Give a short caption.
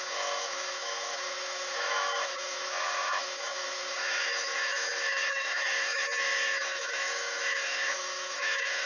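Belt grinder running steadily while a wooden knife handle of Osage orange is sanded on the belt, the motor's whine overlaid by a scraping rub that swells and fades as the wood is pressed on and eased off.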